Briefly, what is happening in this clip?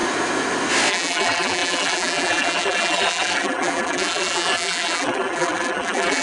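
Bench grinder with a buffing wheel running while a small wooden handle piece is pressed against it by hand, a rough, uneven rubbing hiss that comes and goes as the piece is worked and lifted off.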